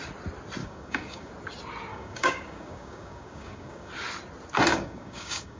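Thin flatbread dough is handled on a wooden rolling pin and laid over a metal saj griddle, giving soft swishes and light clicks and knocks. A sharper knock just after four and a half seconds in is the loudest sound.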